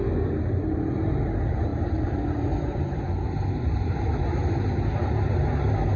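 A field of IMCA Modified dirt-track race cars running their V8 engines at race speed around the oval. Heard from the grandstand, the engines make a loud, steady drone with no single car standing out.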